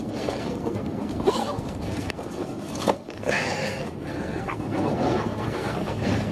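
Dog sounds close to the microphone from the hikers' Doberman, over a continuous rough, rustling noise. A few sharp clicks come about one and a half, two and a half and three seconds in.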